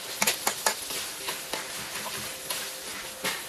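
Ground meat and tomato paste sizzling in a metal wok while a slotted metal spatula stirs it, with sharp clicks and scrapes of metal on the pan about half a second in and again near the end.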